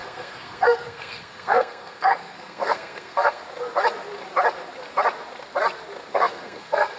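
Airedale Terrier barking steadily at the helper in the blind, about two barks a second, in the IPO hold-and-bark: the dog guards the cornered helper by barking and does not bite.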